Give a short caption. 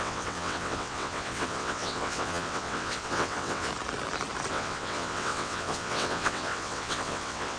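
Steady heavy rain falling, an even hiss with many sharp raindrop ticks close by.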